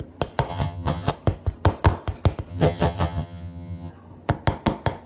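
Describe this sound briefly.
A mixing tool knocking against a plastic container while glitter slime is stirred.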